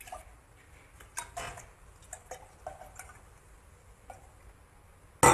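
Scattered light clinks of dishes and glassware, with one loud clatter about five and a half seconds in.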